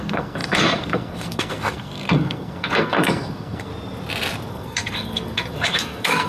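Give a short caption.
Irregular metal clanks, clicks and rattles as a John Deere 1025R compact tractor's folding roll bar is swung upright and its pins and latches are worked into place by hand.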